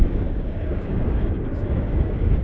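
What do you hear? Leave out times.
Airflow of a paraglider in flight rushing over an action camera's microphone: a loud, steady, low buffeting rumble of wind noise.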